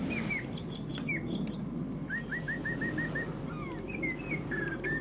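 Small birds chirping in the background, with scattered short notes and a quick run of about seven identical chirps a little after the middle, over a steady low background noise.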